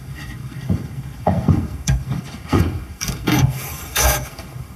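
A handful of faint, irregular knocks and clicks, the loudest about four seconds in.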